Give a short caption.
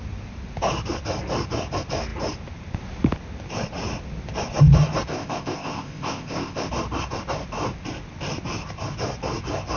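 Pen scratching on paper in quick strokes, the sound of drawing.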